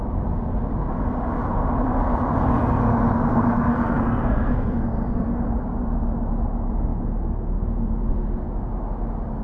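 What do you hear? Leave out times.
Car driving: steady low road and engine rumble with a faint hum.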